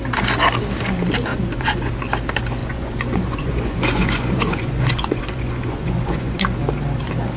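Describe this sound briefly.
A person chewing crispy fried catfish close to the microphone: wet mouth sounds and crunching, with scattered sharp clicks.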